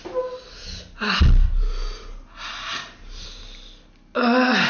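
A man gasping and blowing out hard, hissing breaths to cool a mouth burning from hot chilli: three loud breathy exhalations, the last one near the end turning into a voiced, falling groan.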